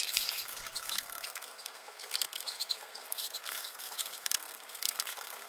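Small detailing brush scrubbing dust off the fuel pump's cover plate and connector: faint, irregular scratchy brushing strokes.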